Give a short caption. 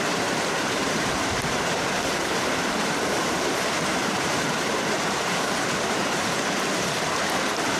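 Shallow river running steadily over rocks and small rapids, a continuous rushing of water.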